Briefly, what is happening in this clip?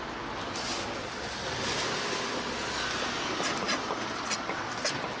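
A kitchen knife knocking against a wooden cutting board at irregular intervals as pork offal and sundae are chopped, over steady street traffic noise.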